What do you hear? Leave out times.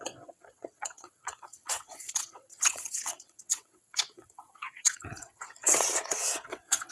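Close-up chewing and mouth sounds of someone eating spicy mutton curry and dhido by hand. Several louder short bursts come through.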